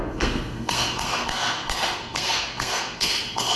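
Hammer striking a pump motor's cast aluminum housing about ten times in a steady series, two or three sharp blows a second, to break the housing and free the copper windings inside.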